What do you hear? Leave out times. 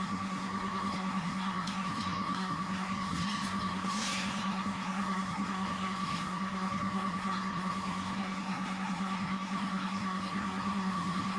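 A steady low electrical-sounding hum with a faint high whine running through it, and a few light knocks and scuffs from kittens playing on a hard floor.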